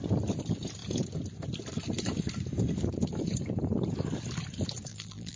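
Water splashing and dribbling as a hand scoops through a tub crowded with small live pothiya fish, in a continuous patter of small splashes.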